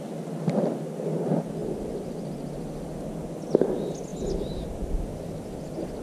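Wind buffeting the camera microphone as a steady rumbling hiss that grows deeper from about a second in, with a few light knocks. A small bird's short, high chirping call sounds twice, near the start and again past halfway.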